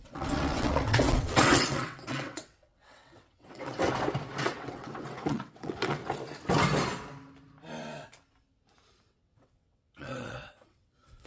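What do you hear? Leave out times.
Heavy scrap metal being shifted: repeated clunks and knocks.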